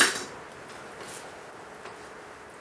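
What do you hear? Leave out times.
Hand hammer striking hot steel on an anvil while forging: a couple of blows.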